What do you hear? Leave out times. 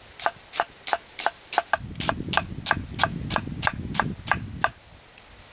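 Cleaver slicing a white onion on a thick wooden chopping block: one chop, a couple of light taps.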